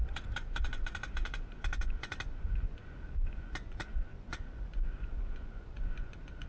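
Paintball markers firing: rapid bursts of sharp pops in the first couple of seconds, a few single shots around four seconds in, then a fainter quick string of shots near the end.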